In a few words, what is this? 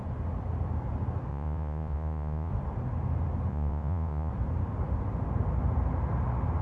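road traffic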